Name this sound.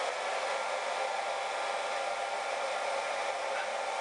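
hair dryer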